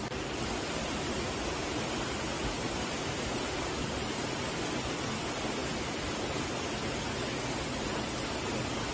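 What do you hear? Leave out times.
Steady, even rush of a small waterfall pouring into a rock pool.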